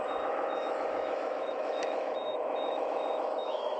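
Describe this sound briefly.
Reversing beeper of a 1/14-scale RC construction vehicle sounding a rapid, even series of high beeps over the steady engine-like drone of the RC machines.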